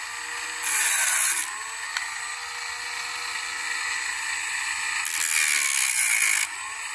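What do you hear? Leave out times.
Dremel rotary tool with a thin cutting wheel cutting a slit in a small copper piece.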